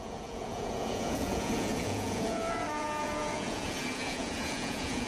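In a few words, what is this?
train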